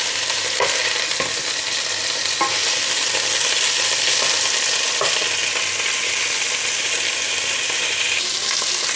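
Chicken pieces sizzling in hot oil in a pot as they brown, with a steady frying hiss. A few short knocks of a wooden spatula against the pot come in the first half as the pieces are turned.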